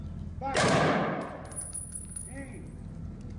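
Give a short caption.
Rifle honor guard firing a three-volley salute.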